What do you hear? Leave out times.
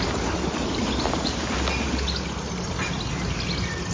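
Water from a small stone spillstone cascade pouring and trickling steadily into a garden pond.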